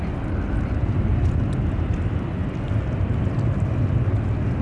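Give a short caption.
Boeing 747-400 Freighter's four jet engines at takeoff thrust as it climbs away.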